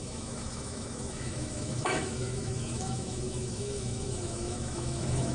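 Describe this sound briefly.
Gulgula dough balls deep-frying in hot oil in a kadhai, a steady sizzle as more balls of dough are dropped in by hand.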